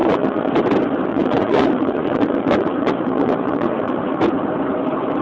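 Steady engine and road noise heard from inside a moving vehicle, with scattered sharp clicks and rattles.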